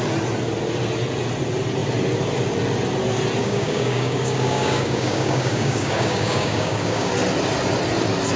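A field of USRA limited modified dirt-track race cars with V8 engines running laps, several engines at once in a steady, loud drone whose pitches rise and fall as the cars go around.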